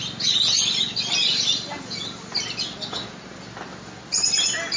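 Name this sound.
birds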